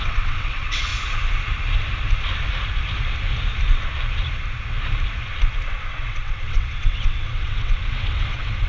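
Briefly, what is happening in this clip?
Wind buffeting the microphone of a moving action camera.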